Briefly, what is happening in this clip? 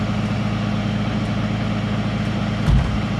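Vehicle engine idling steadily, in several cut-together stretches that change in pitch and loudness.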